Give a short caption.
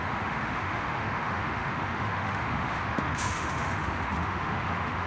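A baseball bat striking pitched balls in a batting cage.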